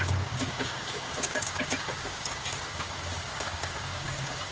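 Wooden spatula scraping and tapping against the bottom of an enamelled cast-iron pot as broth is stirred into a flour roux, freeing flour stuck to the bottom. Faint, irregular clicks, most of them bunched about one to one and a half seconds in.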